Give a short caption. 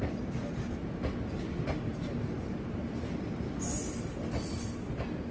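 Indian Railways passenger coaches rolling slowly past on the rails as the train pulls in to stop: a steady rumble with occasional clicks of wheels over rail joints and several short high-pitched metal squeals.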